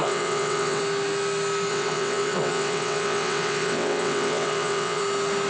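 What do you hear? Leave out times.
CNC router spindle running at speed with a steady, even hum, the bit spinning without cutting.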